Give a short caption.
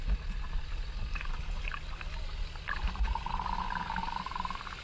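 Jeep engine running as it wades through flood water, its bow wave surging and splashing.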